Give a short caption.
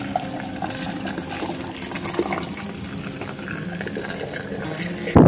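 Boiling water poured from a kettle into a three-litre glass jar of apricot halves.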